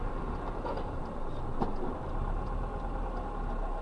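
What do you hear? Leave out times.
Steady car engine and road noise, with a few faint clicks.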